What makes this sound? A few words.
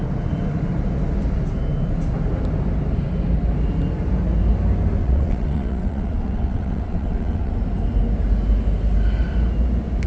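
vehicle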